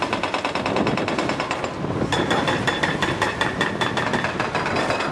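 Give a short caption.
Hydraulic breaker on a Caterpillar excavator hammering reinforced concrete in rapid, steady blows, easing off briefly a few times.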